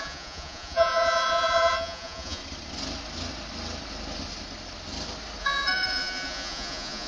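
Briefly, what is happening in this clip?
Car horns honking in stopped street traffic.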